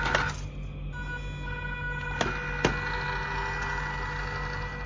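MN82 1:12-scale RC Land Cruiser 70 crawling at slow throttle, its electric motor and ESC giving a steady high-pitched whine, a bit noisy, over a low hum. The whine drops out briefly about half a second in. A few sharp ticks are heard near the start and about two and a half seconds in.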